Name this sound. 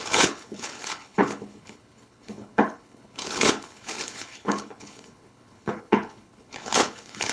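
playing cards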